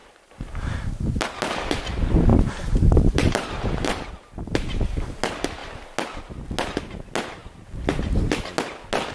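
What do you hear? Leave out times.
Aerial fireworks bursting: many sharp bangs at irregular intervals, with a low rumble between them.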